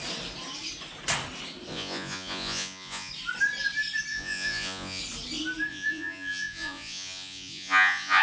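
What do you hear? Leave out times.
Dogs whining and yelping in short high calls.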